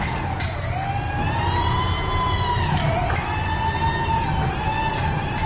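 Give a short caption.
A power tool's electric motor, a screw gun or drill, running at high speed with a steady whine.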